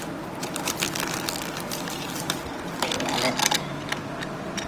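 Thin plastic toy bag crinkling and crackling as it is torn open and handled by hand, in irregular bursts of sharp crinkles.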